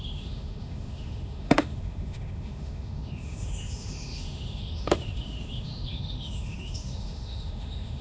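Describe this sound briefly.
Birds chirping over a low steady hum, with four sharp clicks spread through.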